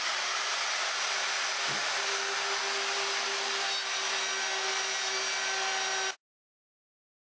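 Electric router running at full speed with a dovetailing bit, hogging out wood from the dovetail neck joint of an upright bass: a steady high whine over the noise of the cut. The sound cuts off suddenly about six seconds in.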